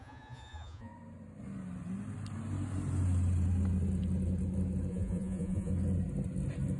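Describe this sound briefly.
Chevrolet Camaro SS V8 doing a burnout. The engine is held at high revs while the rear tyres spin and smoke.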